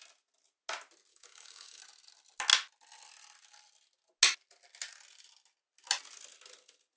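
Small silver magnetic balls snapping together as strips of them are laid onto a slab of the same balls: about four sharp clicks, with a soft rattling scrape of the balls rolling and settling in between.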